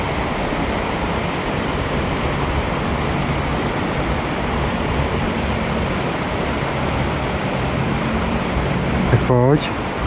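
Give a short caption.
Steady rushing of a small river's current flowing over stones.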